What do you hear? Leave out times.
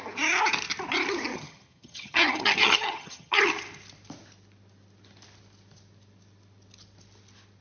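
Two Yorkshire terrier puppies, about three months old, play-fighting with growls and small barks in bursts.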